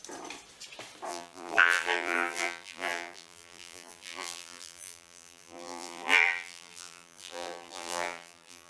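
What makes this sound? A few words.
puppy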